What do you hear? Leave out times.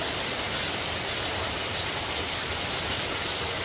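Stream water running steadily.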